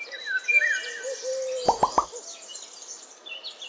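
Birdsong: several birds chirping and trilling high up, over a lower wavering hooting call. Two or three quick, loud upward sweeps come about two seconds in.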